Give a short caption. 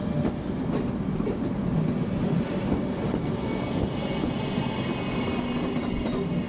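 Red electric S-Bahn multiple units moving through a station: a steady rolling rumble with wheels clattering over rail joints and points in bursts.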